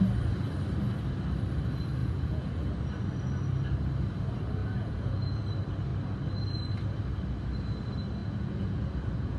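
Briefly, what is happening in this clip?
Low, indistinct murmur of voices over steady room noise in a hall.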